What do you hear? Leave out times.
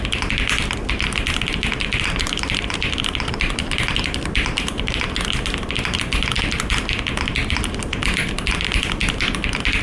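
Typing test on a split 65% mechanical keyboard built with lubed and filmed Cherry MX Black linear switches on an aluminium plate, O-ring mounted and without foam; a steady run of key clacks, described as creamy.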